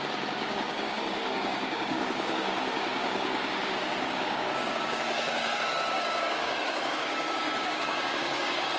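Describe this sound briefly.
Bell 47 piston-engined helicopter running, with a fast, even beat of main-rotor chop over the engine, as it lifts off and flies low past.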